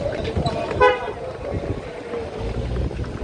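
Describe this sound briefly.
Busy street ambience of traffic and passing voices.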